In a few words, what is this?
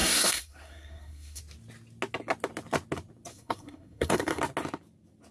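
power drill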